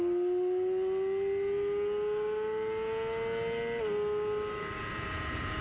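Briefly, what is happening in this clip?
2006 Yamaha R6's inline-four engine pulling hard.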